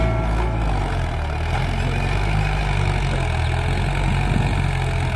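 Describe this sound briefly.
Mahindra Arjun Ultra-1 555 DI tractor's four-cylinder diesel engine running steadily under load while pulling a tine cultivator through the soil.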